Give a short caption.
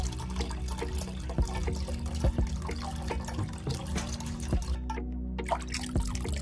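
Water poured from a small cup into a plastic straw pipe, running out in a thin stream into a shallow pool of water, with many small drips and splashes.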